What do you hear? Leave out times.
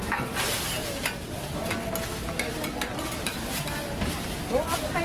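Sorghum pancakes (susu-bukkumi) frying in oil on a flat metal griddle: a steady sizzle, dotted with frequent short clicks and scrapes of a metal spatula.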